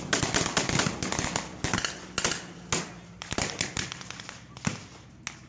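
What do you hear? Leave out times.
Rifles firing blanks in a reenacted firefight: many sharp, irregular shots, often overlapping.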